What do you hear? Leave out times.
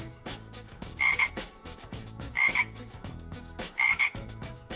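A frog croaking repeatedly.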